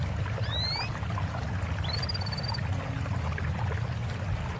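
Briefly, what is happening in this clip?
Small songbirds calling over steadily trickling water, mixed for training cage birds.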